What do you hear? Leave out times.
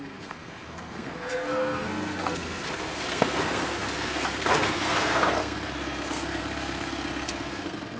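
Cattle mooing.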